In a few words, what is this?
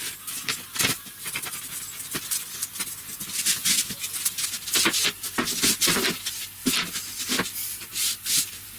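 cordless drill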